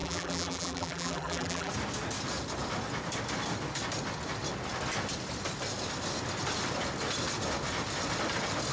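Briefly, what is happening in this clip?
15-inch gauge ride-on miniature train running along its track, heard from aboard a passenger car: a steady rumble and clatter of the cars on the rails.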